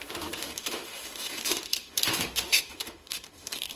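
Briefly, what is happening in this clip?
Plastic drain hose being pushed and twisted onto a heat pump dryer's plastic drain outlet by hand.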